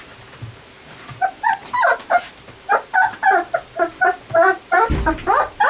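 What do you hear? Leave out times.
Young Kuvasz puppies about 18 days old yelping and yipping.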